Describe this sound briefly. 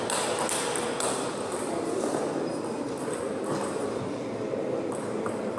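Table tennis balls clicking off bats and tables.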